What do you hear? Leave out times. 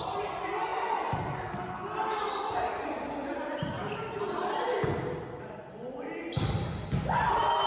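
Indoor volleyball being played in an echoing gym.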